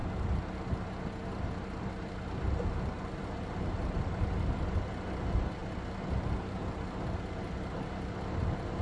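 A 2012 Chrysler Town and Country's 3.6-litre V6 engine idling steadily, heard close up in the open engine bay, with the A/C switched on at full fan while refrigerant is charged into the system.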